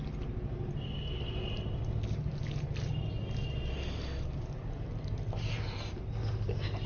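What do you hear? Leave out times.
Fingers squeezing and mixing rice into chicken curry gravy on a steel plate: wet squelching with many small clicks, over a low steady hum.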